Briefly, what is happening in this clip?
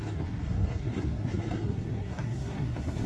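Open-top gondola freight cars rolling by, a steady rumble with the wheels clicking over the rail joints. A few brief high-pitched squeals cut in.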